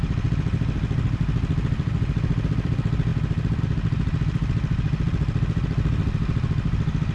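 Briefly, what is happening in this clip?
Triumph motorcycle engine idling steadily at a standstill: a low, even engine note with no revving.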